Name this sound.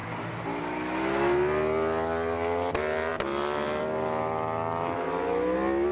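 motorcycle engine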